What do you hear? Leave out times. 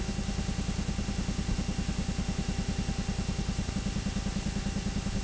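8mm film projector running: a steady, fast, low mechanical clatter.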